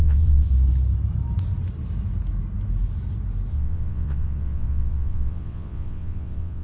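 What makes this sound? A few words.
car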